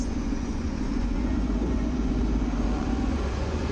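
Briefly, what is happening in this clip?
Fire engine's diesel engine running as the truck drives, its note dropping and picking up again a few times as it slows and accelerates. Three brief sharp clicks stand out over it.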